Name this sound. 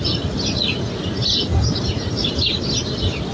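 birds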